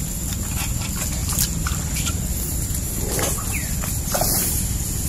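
Chickens clucking faintly in the background over low steady outdoor noise.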